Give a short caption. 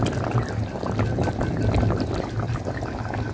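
Rohu fish curry boiling in a kadai over an open fire: a steady, soft bubbling with many small pops.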